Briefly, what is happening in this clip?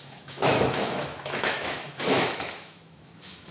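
Plastic tray and containers being handled on a welded steel tool cart and workbench: about four short scraping, knocking bursts.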